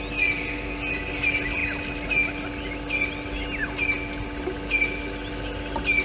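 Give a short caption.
Wild birds calling.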